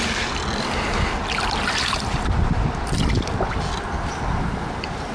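Kayak paddle pushed and worked down in the water among submerged sticks to free a snagged fish: sloshing water with scattered dull knocks, loudest about halfway through, over a low wind rumble on the microphone.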